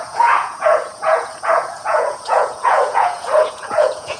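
Labrador retriever puppy panting faintly and rhythmically, about two to three breaths a second.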